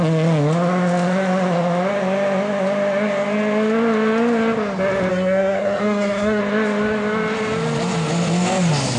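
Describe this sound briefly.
Lada rally cars' four-cylinder engines revving hard as they race past on a gravel stage, pitch climbing and dropping again and again through gear changes and lifts off the throttle. Gravel and tyre noise come in as the cars slide through.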